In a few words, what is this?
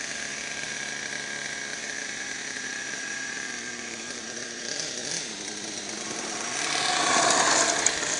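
RC car motor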